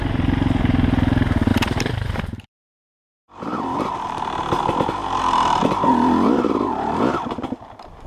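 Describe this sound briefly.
Off-road motorcycle engine running steadily, heard from the rider's helmet while riding.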